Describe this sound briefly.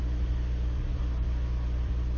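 Steady low machine hum with several fixed pitches, unchanging throughout.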